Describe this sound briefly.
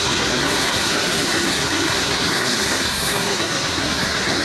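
Freight cars of a fast-moving train (autoracks, boxcars, a covered hopper and lumber flatcars) rolling past: a steady, loud noise of steel wheels running on the rails.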